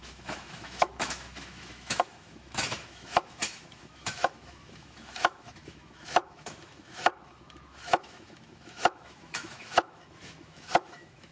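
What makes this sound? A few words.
cleaver chopping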